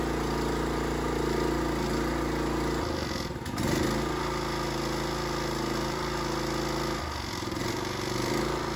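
Honda GX390 single-cylinder engine on a pressure washer running steadily. Its speed dips and recovers briefly twice, about three and seven seconds in.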